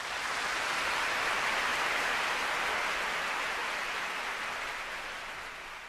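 Audience applauding, swelling in the first second and slowly dying away.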